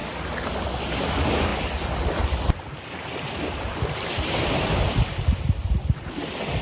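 Sea waves washing on the shore in surging swells, with wind buffeting the microphone. The sound cuts off abruptly near the end.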